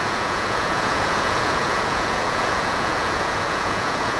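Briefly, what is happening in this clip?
RC plane's electric motor and propeller running in flight, a thin steady whine under rushing wind noise on an onboard keychain camera's microphone.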